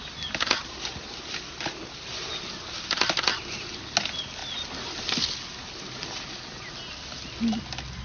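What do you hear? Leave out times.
Cape buffalo browsing on a bush, tearing at the leaves and twigs: several sharp rustles and crackles of foliage, with faint bird chirps.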